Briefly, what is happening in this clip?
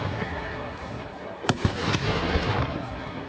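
Daytime aerial firework shells bursting with loud bangs.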